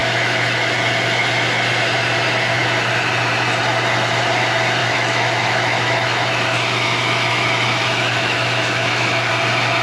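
Heat gun running steadily, blowing hot air with a constant motor hum to heat-set freshly airbrushed paint on a lure.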